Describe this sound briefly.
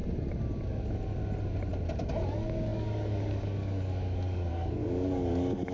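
ATV engine running under changing throttle, its pitch rising and falling again and again as the machine speeds up and slows down.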